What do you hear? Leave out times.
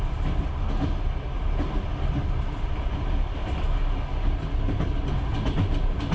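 Moving passenger train heard from inside the carriage: a steady rumble of the wheels running on the rails, with faint scattered clicks from the track.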